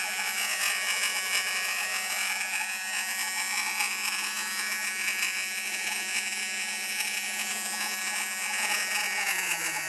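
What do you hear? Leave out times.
The two-stroke O.S. MAX-46FX-H glow engine of a HIROBO Lama SA-315B scale RC helicopter runs steadily in flight with its rotors turning, its pitch dipping and rising a few times.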